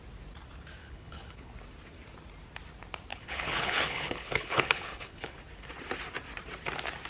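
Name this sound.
paper envelope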